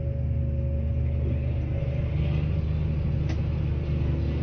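Case Maxxum 140 tractor's diesel engine running steadily under working load, with one sharp click about three and a half seconds in.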